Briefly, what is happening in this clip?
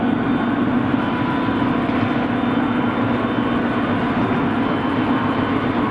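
O scale three-rail model train running, heard from on board: a steady, loud rolling rumble and hum of its wheels on the track and its motor.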